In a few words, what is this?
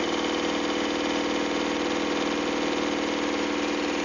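sewing machine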